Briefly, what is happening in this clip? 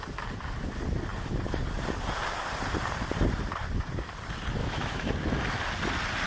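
Wind rushing over the microphone of a skier moving downhill.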